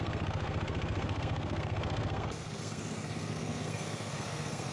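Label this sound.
threshing machine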